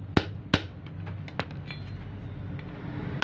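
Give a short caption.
Hammer striking metal again and again: sharp single blows at uneven spacing, some in quick runs of two to four, with a steady low hum underneath.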